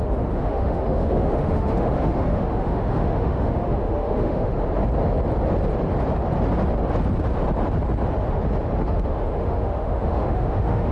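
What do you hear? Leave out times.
Boeing 727-200F's three Pratt & Whitney JT8D turbofans running at taxi power, under heavy wind rumble on the microphone.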